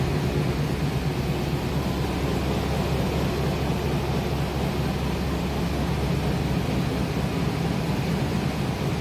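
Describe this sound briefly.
Large marine diesel generator engines running in a ship's engine room: a loud, steady, deep drone with a fast, even throb.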